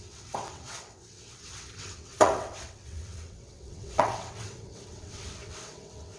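A hand in a plastic glove mixing mashed potato and chopped vegetables in a glass bowl, with three sharp knocks against the glass: a light one near the start, then two louder ones about two seconds apart.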